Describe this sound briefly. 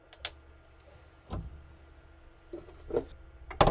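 Steel 1-2-3 block and metal workpiece being placed and seated in a milling-machine vise: a series of separate metal clinks and knocks.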